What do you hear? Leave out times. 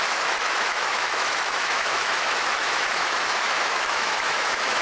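Concert hall audience applauding steadily after a sung piece.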